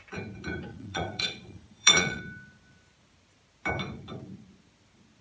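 Metal brake parts clinking and knocking against a Mustang II front spindle and hub as they are trial-fitted. A run of light clinks gives way to a sharp clank about two seconds in that rings for nearly a second, and another knock comes near four seconds in.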